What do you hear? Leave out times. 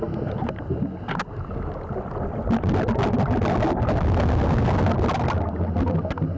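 Scuba diver breathing through a regulator underwater.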